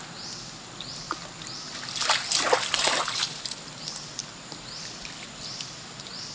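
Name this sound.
water splash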